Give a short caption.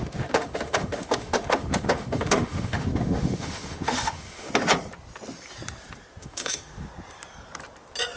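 Hand ratchet clicking in quick runs on a car door's window-regulator bolt, with tool knocks against the door's metal inner panel. The bolt is stiff; the mechanic takes it for cross-threaded.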